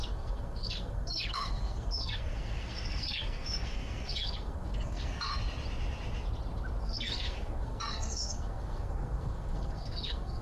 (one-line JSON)
{"title": "Visitor Centre, Cliff Ln, Bridlington, UK - tree sparrow soundscape ...", "date": "2019-12-13 07:50:00", "description": "tree sparrow soundscape ... SASS ... flock of birds in bushes near the reception area of RSPB Bempton Cliffs ... upto 40 birds at any one time ... bird calls from ... jackdaw ... blackbird ... crow ... herring gull ... goldfinch ... robin ... blue tit ... magpie ... pheasant ... dunnock ... pied wagtail ...", "latitude": "54.15", "longitude": "-0.17", "altitude": "92", "timezone": "Europe/London"}